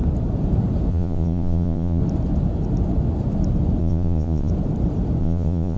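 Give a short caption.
A jet airliner's engines and wheels heard inside the cabin as it rolls along the runway: a loud, steady low rumble.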